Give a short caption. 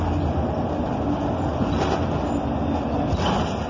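Interior sound of a 2008 NABI 45C transit bus with a Cummins Westport ISL G natural-gas engine and Allison B400R transmission: a steady low engine note.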